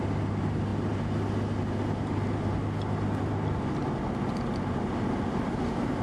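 Steady road and engine drone inside a moving car's cabin. The low hum eases about four seconds in.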